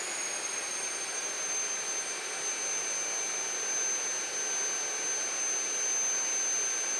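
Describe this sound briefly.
The homemade HX Monster jet engine running with its afterburner pipe: a steady high turbine whine over a rushing jet roar.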